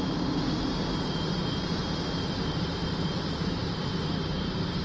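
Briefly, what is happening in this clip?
Van's RV-12's Rotax 912 engine and propeller running at a steady speed, with a thin high whine held over the drone.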